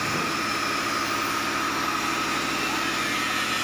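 An electric power-tool motor running steadily on a woodworking site: a constant high whine over an even hiss, with no change in speed.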